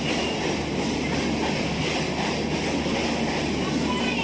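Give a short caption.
Indian Railways train running past, a loud steady rumble and clatter of wheels on the rails.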